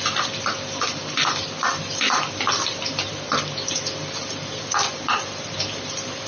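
Hot oil sizzling steadily in a kadai as chopped shallots are scraped in from a plastic bowl, with a string of sharp taps and clicks from the plastic spatula knocking against the bowl and pan, the loudest about two seconds in.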